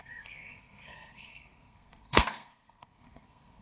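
Air rifle firing a single pellet shot about two seconds in, one sharp crack.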